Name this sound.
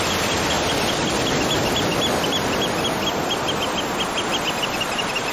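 waterfall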